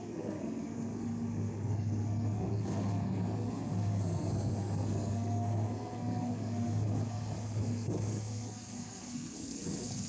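Caterpillar 320 GC hydraulic excavator running steadily as it digs into a gravel pile: a low engine drone with a wavering whine over it.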